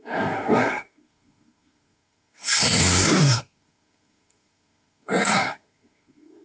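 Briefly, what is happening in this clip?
A person's loud, breathy breaths with some voice in them, in five short separate bursts.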